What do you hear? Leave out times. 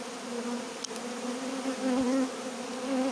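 Many honey bees buzzing around a hive: a steady, continuous drone that swells a little now and then as bees fly close.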